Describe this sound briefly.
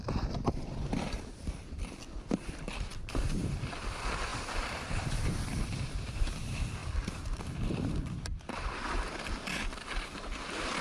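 Skis scraping and hissing over hard, icy snow, the sound swelling and fading in surges with each turn, with wind buffeting the microphone.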